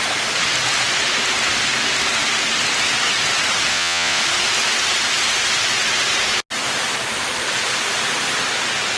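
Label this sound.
hiss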